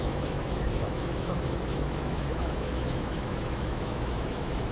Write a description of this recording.
Birdsong, Traffic Sound, Aircraft flying through, The weather is very hot, Train traveling through, Zoom H2n MS +XY